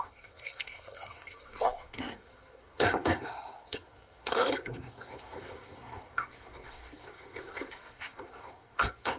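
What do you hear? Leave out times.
Steel spoon scraping and clinking against a steel kadhai as a thick, wet onion-spice masala is stirred.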